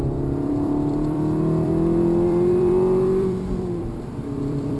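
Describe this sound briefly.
Seat Leon Cupra 280's turbocharged 2.0-litre four-cylinder engine heard from inside the cabin, pulling hard and easing off through the gears and corners, its pitch rising and dropping again and again.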